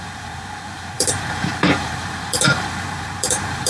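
Four faint computer mouse clicks, coming about a second in and then every second or so, with the second click the loudest.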